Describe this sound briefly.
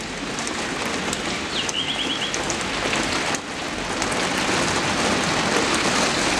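Heavy rain falling steadily on tree foliage, a dense, even hiss of drops on leaves. A few times the level drops suddenly for a moment.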